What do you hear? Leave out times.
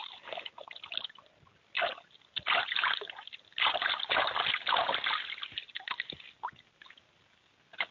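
Hands swishing and splashing spring onions in shallow stream water, in several short bursts with pauses between them.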